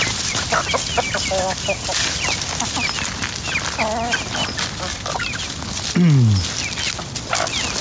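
A flock of chickens, hens, young pullets and a rooster, clucking and giving many short, high, falling peeps, with a couple of wavering trilled calls. About six and a half seconds in comes one loud, low note that falls in pitch.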